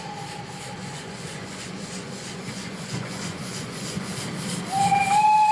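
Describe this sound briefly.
Narrow-gauge steam locomotive 99 6101 working a train past.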